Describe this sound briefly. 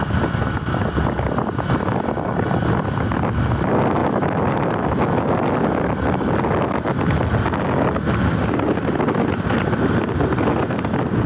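Motorcycle engine of a Philippine tricycle (motorcycle with sidecar) running steadily while riding along, with wind buffeting the microphone.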